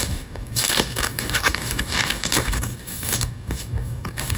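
Pokémon trading cards being handled and sorted by hand: soft, scattered papery flicks, slides and rustles, with a sharper one about a second in.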